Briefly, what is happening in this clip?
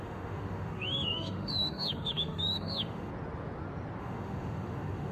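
Oriental magpie-robin singing: four bouts of quick, varied whistled phrases.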